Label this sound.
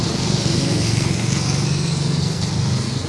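vehicle engine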